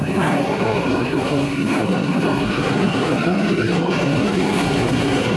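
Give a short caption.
Riding a motorbike on the open road: a steady, loud rush of wind on the microphone mixed with the running engine and road noise.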